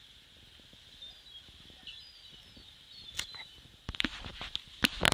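Gulls giving short, faint calls while flying overhead. In the second half, a burst of loud, sudden whooshes and knocks hits the microphone.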